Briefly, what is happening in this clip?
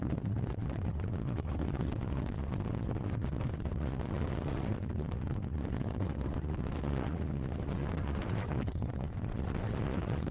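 Steady, loud rush of freefall wind blasting across a jumper-worn camera's microphone during a skydive.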